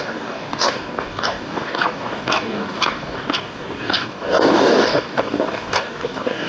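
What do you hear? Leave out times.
Close-miked eating: a person biting meat off a chicken leg with hand-held rice and chewing it, with many short wet mouth clicks and smacks.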